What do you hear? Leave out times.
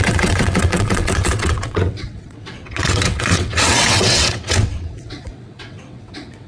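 Remington manual typewriter being typed on: bursts of sharp key strikes and typebar clacks.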